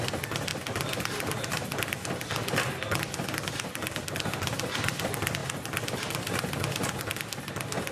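Speed bag being punched in a fast, continuous rattle, the bag striking the wall-mounted rebound platform many times a second.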